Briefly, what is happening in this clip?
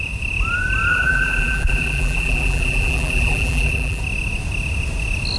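A cricket's steady high trill as night ambience.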